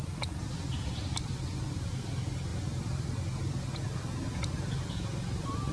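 Steady low hum of an idling engine, with a few faint clicks and a short high whistle near the end.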